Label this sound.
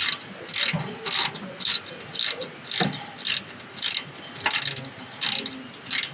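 ratchet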